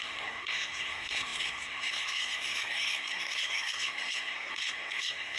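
Irregular scraping and rattling: a run of small, uneven clicks over a steady hiss, sparse at first and growing busier after about a second.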